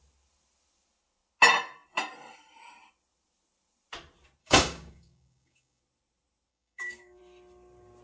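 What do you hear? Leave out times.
GE over-the-range microwave oven: a few knocks and a thud as the door is handled.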